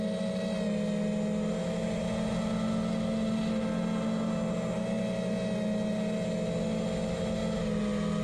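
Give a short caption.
5-inch FPV quadcopter's brushless motors (FLYWOO NIN 2207, 2450Kv) spinning three-blade props, a steady buzzing whine held at a near-constant pitch.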